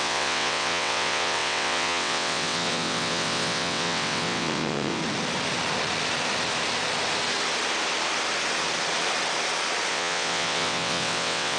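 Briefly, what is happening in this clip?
Light airplane's engine and propeller running steadily, heard from inside the cabin with the rush of wind: a loud, even hiss over a low hum.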